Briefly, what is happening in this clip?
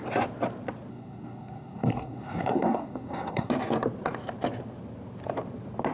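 Bumper retaining clips being pried out of the foam absorber with a panel tool: scattered light clicks and scrapes of the tool and clips, with a few sharper snaps spread through.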